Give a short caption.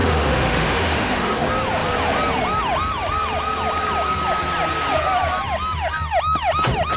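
Police vehicle sirens.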